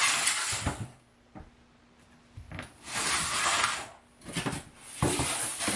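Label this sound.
storage bins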